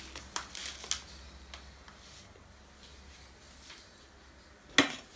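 Light clicks from a metal teaspoon sprinkling za'atar over a plate of hummus, with one sharper click about four and a half seconds in, over a faint steady low hum.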